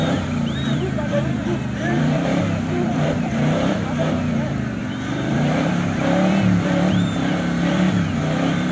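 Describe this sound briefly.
A 4x4 pickup's engine revving up and down repeatedly as it wades through a muddy river.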